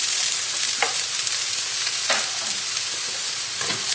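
Stir-fry vegetables sizzling in a smoking-hot frying pan with a little oil, just added: a steady hiss with a few louder crackles.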